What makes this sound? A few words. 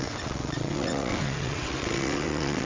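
motorcycle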